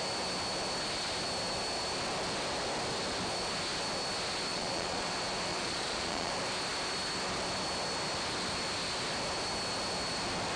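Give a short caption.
Sig Alpha 40 RC plane's engine running steadily at high speed, heard very loud and close with a rush of air over it and a thin steady high whine.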